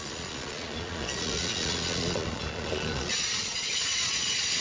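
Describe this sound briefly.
Amtrak Superliner bilevel passenger cars rolling past close by: steady rumble of wheels on rail, with a high-pitched squeal from the wheels that holds through the passing and occasional clicks over rail joints.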